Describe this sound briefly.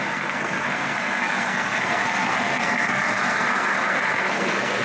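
Ford 7.3L Powerstroke turbo-diesel V8 running steadily.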